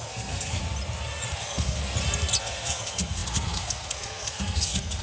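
Basketball being dribbled on a hardwood court during live play, with irregular thuds, short high squeaks from players' shoes and steady arena crowd noise underneath.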